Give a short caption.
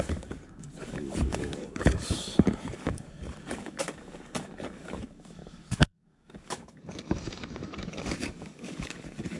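Cardboard boxes and papers being handled.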